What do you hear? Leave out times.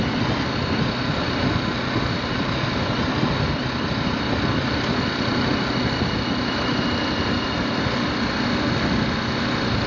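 BMW G310GS motorcycle being ridden: its single-cylinder engine running steadily under a dense rush of wind and road noise.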